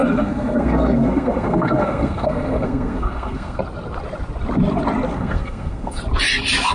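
Water lapping and sloshing against a kayak's hull as the kayak moves across choppy water. Near the end comes a quick cluster of short, sharp noisy sounds.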